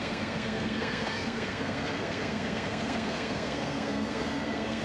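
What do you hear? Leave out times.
Freight train flatcars and autorack cars rolling past, a steady, loud noise of steel wheels running on the rails.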